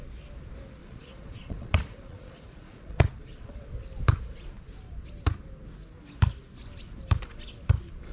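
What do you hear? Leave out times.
A volleyball rally.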